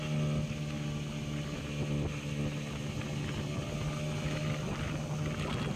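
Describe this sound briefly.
Motorboat engine running steadily at speed while towing an inflatable donut ride, over the rush of wake and spray.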